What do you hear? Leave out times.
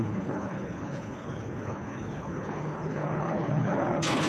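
Metal-framed mesh aviary door being handled.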